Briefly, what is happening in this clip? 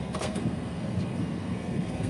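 Sharp plastic clicks and knocks, about five, as the plastic service-valve cover is pressed onto the side of a split-type aircon outdoor unit and screwed down, over a steady low hum.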